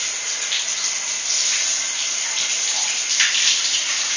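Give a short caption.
Shower running: a steady hiss of water spray, with uneven splashes as the water falls on a person's body.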